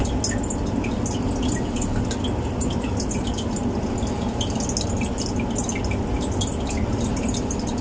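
Aquarium water trickling and bubbling faintly: many small, irregular drips and pops over a steady low hum.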